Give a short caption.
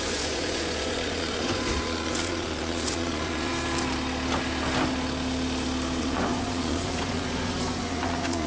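Cat 277D compact track loader's diesel engine running steadily under working load, its pitch shifting slightly as it works. Scattered short knocks and cracks from logs and branches being pushed by the bucket.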